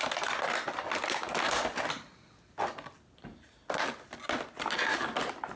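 Small plastic parts and packaging being handled: a quick, irregular run of clicks, taps and rustles that stops for about a second and a half partway through, then starts again.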